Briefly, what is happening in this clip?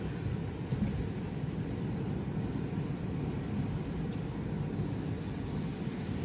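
Steady cabin noise of a car driving on wet road at about 50 km/h: a continuous low rumble of tyres and engine.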